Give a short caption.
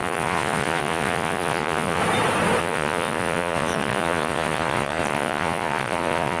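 Steady outdoor rushing noise, even and unbroken, with a few faint high chirps scattered through it.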